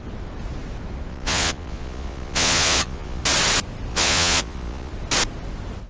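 Television static hiss over a low hum, swelling five times into loud bursts of hiss, then cutting off suddenly.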